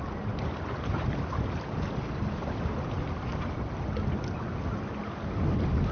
France, Roscoff, estacade - Roscoff, estacade
Pour écouter la ville se réveiller depuis l'estacade. Pour le plaisir de poser un son là. Même si la brise ne nous en laisse peu percevoir.